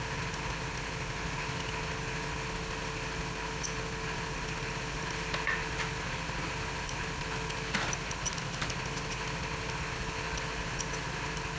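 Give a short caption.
A few light metallic clicks of a socket on a long extension being set on and turned on the main bearing cap bolts of a Suzuki K6A engine block, over a steady background hum.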